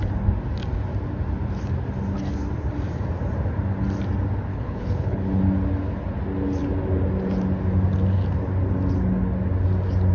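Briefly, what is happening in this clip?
Low rumbling hum of a motor vehicle's engine, swelling and fading several times as traffic passes, with faint light clicking over it.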